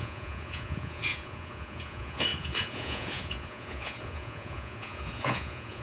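Tableware sounds at a meal: a few scattered light clicks and clinks of dishes and cutlery. The loudest is a single ringing clink near the end.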